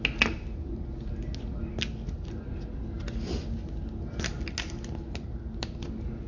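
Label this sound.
seasoning container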